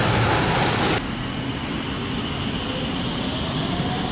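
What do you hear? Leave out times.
Electric tram running on its rails.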